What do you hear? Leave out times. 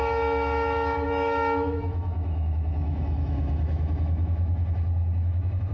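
Indian Railways diesel locomotive approaching with a steady low engine rumble that grows louder.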